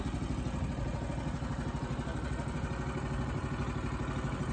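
Small air-cooled engine on a wooden fishing boat running steadily, with a rapid, even chugging pulse.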